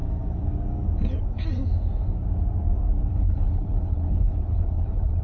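A minivan driving slowly, heard from inside the cabin: a steady low rumble of engine and road, with a couple of brief sharp sounds about one and a half seconds in.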